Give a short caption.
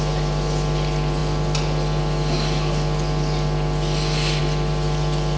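Steady electrical mains hum, with faint arena background noise.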